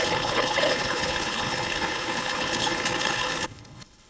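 HP G9 laptop's cooling fan running at full speed as the machine boots after an update restart, a steady whir that cuts off suddenly about three and a half seconds in as the boot hands over to the Windows welcome screen.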